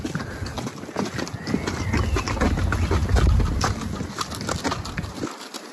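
Ponies walking: irregular hoof knocks and thuds with rustling, and a low rumble about halfway through.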